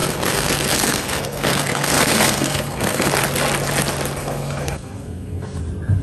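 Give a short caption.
Plastic shopping bag and plastic noodle packaging crinkling and rustling as groceries are handled and unpacked.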